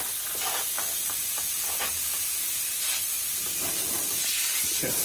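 Nitrogen hissing steadily out of a leaking soldered joint on a copper AC suction line pressurized to about 60 PSI: the joint is not sealed. A spray bottle of soapy water squirts briefly just before three seconds in, and longer near the end.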